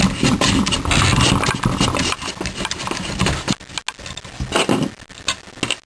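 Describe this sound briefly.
Irregular clicks, knocks and clatter of hands handling tools and the water heater's plastic and metal parts.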